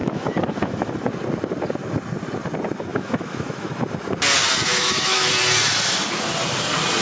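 Road and wind noise of a moving vehicle, heard from inside as a dense, rapidly fluttering rush. About four seconds in it cuts suddenly to a steady, brighter hiss.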